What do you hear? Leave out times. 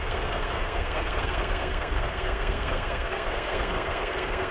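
Heavy diesel engines of a small crawler bulldozer and a Hyundai dump truck running steadily with a deep rumble while the dozer tows the stuck truck on a cable. A single sharp click comes late on.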